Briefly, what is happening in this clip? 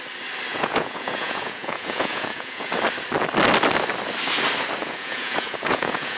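Cars of a loaded coal train rolling past close by.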